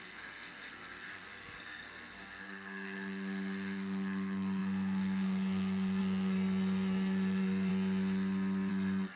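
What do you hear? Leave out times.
Cartridge tattoo machine with a 5RL needle, set at about 7 volts, buzzing steadily while lining on oiled practice skin.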